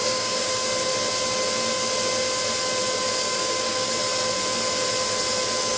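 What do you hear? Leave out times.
Vacuum cleaner running steadily with a high motor whine while it is used to groom a Bernese mountain dog's thick coat.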